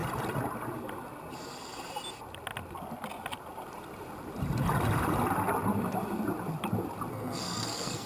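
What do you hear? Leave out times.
Scuba diver's regulator breathing, heard through an underwater camera housing: a short hiss on each breath in.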